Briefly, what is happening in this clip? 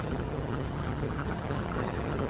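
Steady wind buffeting on a camera microphone over the low rumble of an electric kick scooter rolling over icy, snow-packed pavement.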